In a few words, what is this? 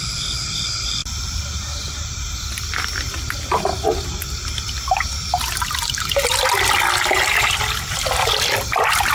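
water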